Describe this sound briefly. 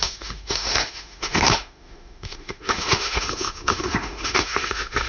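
Paper cash envelopes crinkling and rustling as they are handled in a ring binder. The rustling comes in two spells.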